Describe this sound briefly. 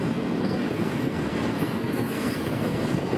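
Freight train's flatcars and intermodal cars rolling past.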